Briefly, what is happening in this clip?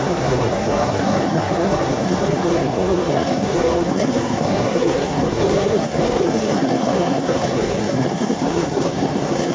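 Conveyor-bed laser cutting machine running while cutting leather: a steady, loud machine noise with one constant hum that does not change.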